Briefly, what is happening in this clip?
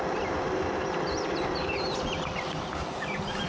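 Small birds chirping and twittering, many short quick calls scattered throughout, over a low, steady outdoor background.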